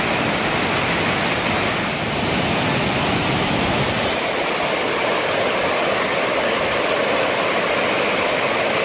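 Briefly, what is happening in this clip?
Steady rushing of stream water, white water pouring over rocks.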